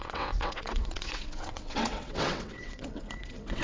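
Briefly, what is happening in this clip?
Foil balloon and gift-bag tissue paper crinkling in irregular rustles as hands handle them and push a balloon stick into the bag.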